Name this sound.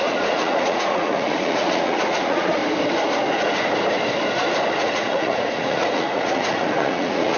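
electric train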